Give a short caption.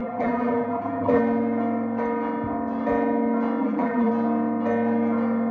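A festive peal of six church bells, struck over and over in quick, overlapping strokes so that their tones ring on into one another.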